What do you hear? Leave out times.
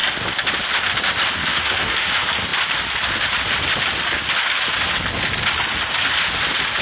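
Heavy rain mixed with hail pouring down, a loud steady hiss.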